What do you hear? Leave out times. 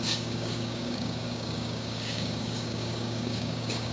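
CNC plasma torch cutting steel flat bar: a steady hiss over an even electrical hum, with a few faint crackles. The torch is running low over the plate after its Z height dropped by about 2 mm.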